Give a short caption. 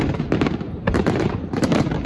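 Fireworks display at full tilt.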